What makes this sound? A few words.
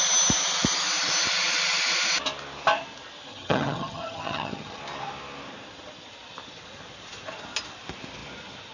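power tool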